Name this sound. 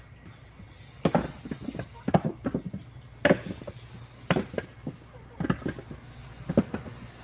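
coconuts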